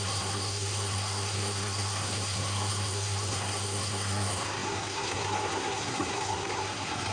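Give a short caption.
Myford ML7 lathe running steadily, motor and gearing humming as it takes a light skimming cut along a test bar to check for a turning taper after the bed twist has been adjusted out.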